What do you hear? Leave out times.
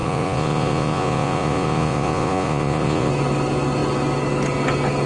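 LeBlond Regal Servo Shift engine lathe running with a steady hum.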